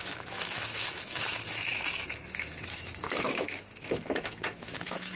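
A bunch of keys jangling and clinking, with a run of sharp clicks and knocks from about three seconds in as a pickup truck's door is handled and opened.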